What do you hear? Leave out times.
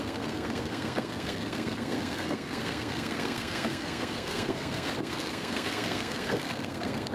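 Heavy rain drumming on a car's windscreen and body, over steady tyre and engine noise from inside the cabin of a car driving on a wet road.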